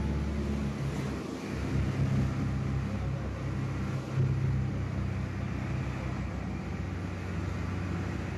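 Motorboat engine running steadily at speed, a low drone, with wind and rushing water from the wake.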